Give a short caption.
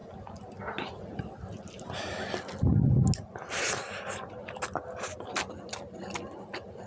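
Close-miked wet chewing and lip-smacking of fish curry and rice eaten by hand, with squelching as fingers mix rice into the gravy.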